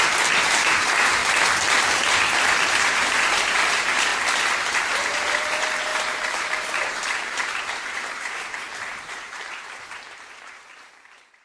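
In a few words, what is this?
audience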